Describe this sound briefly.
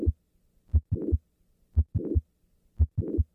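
Heart sounds over the cardiac apex in mitral valve prolapse.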